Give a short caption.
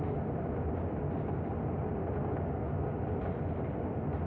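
Steady engine and road noise of a moving bus, heard from inside the cabin: an even, low rumble with no sudden events.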